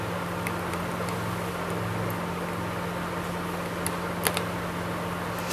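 A small precision screwdriver working the screws of a phone's back frame, giving a few faint clicks, with a short, louder scratchy sound near the end. A steady low hum runs underneath.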